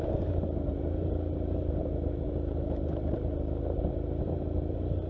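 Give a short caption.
Honda NC700's 670 cc parallel-twin engine running steadily at low revs while the motorcycle rides a dirt track, its pitch rising and falling gently with the throttle over a low rumble.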